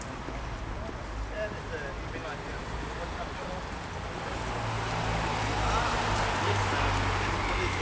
berlin wall of sound-checkpoint charlie. j.dickens 140909
Berlin, Germany